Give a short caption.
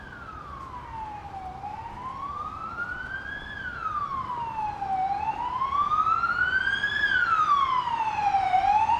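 Emergency vehicle siren on a slow wail.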